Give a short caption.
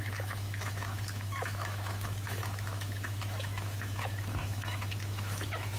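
Mother dog licking and cleaning her newborn puppies: a faint, irregular run of small wet clicks and smacks, over a steady low hum.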